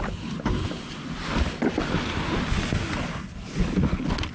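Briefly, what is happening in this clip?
Clothing rustling against a body-worn camera, with scattered small clicks and knocks, as a fishing rod is handled and a sardine bait is put on a hook.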